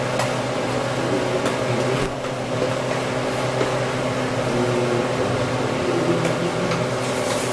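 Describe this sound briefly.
A steady mechanical hum of several low tones runs throughout. Over it come light clinks, knocks and scrapes of a bowl being emptied into a stainless steel stockpot.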